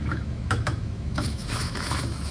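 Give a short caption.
Paintbrush being rinsed in a cup of water: small clicks and taps of the brush against the cup.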